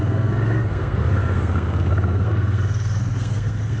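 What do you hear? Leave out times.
Royal Enfield Continental GT 650's parallel-twin engine pulling away and accelerating through the gears.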